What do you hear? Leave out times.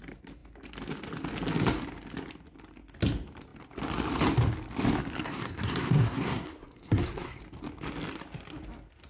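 Clear plastic packaging bag crinkling and rustling as it is pulled open and off a hard plastic toy popcorn bucket.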